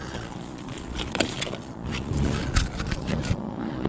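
Crackling, rustling and scraping of a tangled clump of wet sticks, rope and junk pulled up on a fishing magnet as it is handled, with several sharp clicks and a few low knocks.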